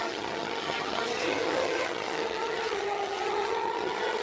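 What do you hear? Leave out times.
A pack of winged sprint cars racing: several engines running together, their pitches overlapping and rising and falling continuously as the cars lap.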